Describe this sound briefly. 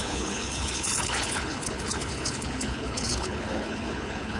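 Espresso machine steam wand steaming milk in a stainless steel pitcher: a steady hiss with short, sharper high flares now and then as air is drawn in to froth the milk.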